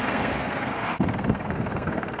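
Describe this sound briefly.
Tour helicopter with a ducted (fenestron) tail rotor flying past.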